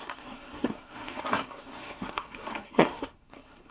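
Fabric tool pouches rustling and shifting as they are handled in a plastic Milwaukee Packout box, with crinkling and a sharp knock about three seconds in.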